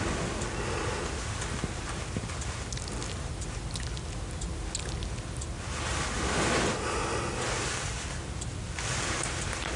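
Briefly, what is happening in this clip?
Sponge-tipped makeup applicator wand stroked against the microphone.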